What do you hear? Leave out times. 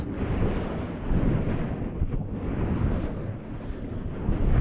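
Hands rubbing and kneading the silicone ears of a 3Dio binaural microphone in a rough ear massage.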